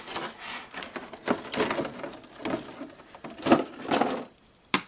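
Stiff clear plastic clamshell packaging and its cardboard insert crackling and rustling as they are pulled apart and handled, followed by two sharp clicks near the end.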